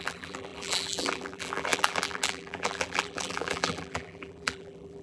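Rustling and crinkling handling noises with many quick clicks and taps, thinning out near the end, over a steady faint hum.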